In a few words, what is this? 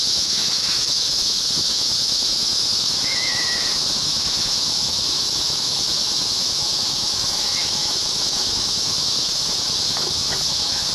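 insects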